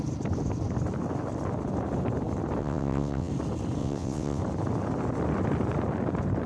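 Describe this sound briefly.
Steady running of a moving vehicle's engine with road and wind rumble, heard from on board.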